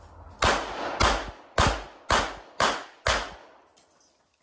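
Six pistol shots fired in quick succession, about half a second apart, each followed by a brief echo.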